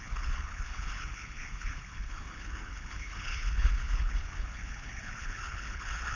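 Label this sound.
wind noise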